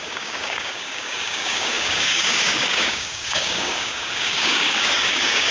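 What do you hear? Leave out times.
Small sea waves washing in at the shoreline.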